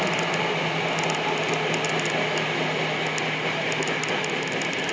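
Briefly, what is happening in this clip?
Tokyo Metro Namboku Line subway train running through a tunnel, heard from inside the car: a steady rumble and rail noise.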